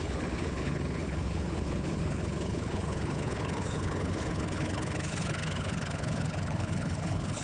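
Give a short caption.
KAI CC201 diesel-electric locomotive running under power as it passes close by, a loud, steady, low diesel engine sound.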